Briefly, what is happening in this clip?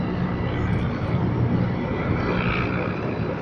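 A group of military helicopters flying past: a steady rotor and engine drone with a low hum.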